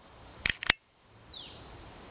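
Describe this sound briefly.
Small birds calling.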